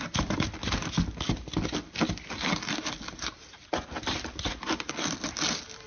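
Steel wire brush scrubbed rapidly back and forth over a rusty, dirt-caked brake caliper, a fast run of harsh scratchy strokes on metal that stops about a second before the end.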